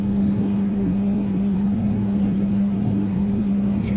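Steady electrical hum, a low, even buzz with several overtones, as from mains interference in the call's audio line.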